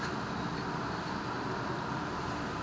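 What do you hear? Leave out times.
Steady road-traffic noise at a busy city intersection: engines and tyres of cars and minibuses passing.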